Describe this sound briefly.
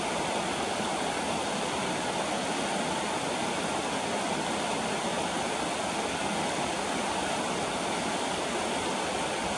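Fast, shallow mountain stream rushing over rocks and stones, a steady, unbroken roar of water.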